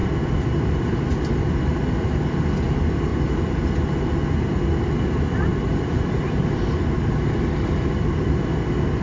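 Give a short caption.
Steady cabin noise of a Boeing 737-800 taxiing on its CFM56 engines at low thrust.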